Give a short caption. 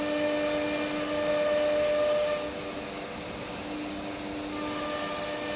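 STYLECNC S4 automatic nesting CNC router running.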